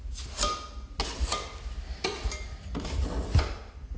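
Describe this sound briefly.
Metal putty knife scraping across painted wood door casing in many short, irregular strokes, pressing and wiping wood filler into nail holes.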